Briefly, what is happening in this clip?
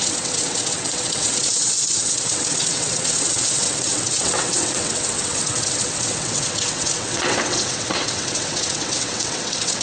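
Oil sizzling and crackling under a dosa frying on a hot Nirlep non-stick tawa, just after oil has been poured around its edge.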